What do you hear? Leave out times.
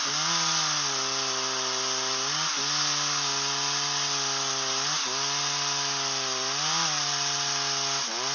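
Two-stroke Stihl chainsaw ripping lengthwise along a log of very hard wood.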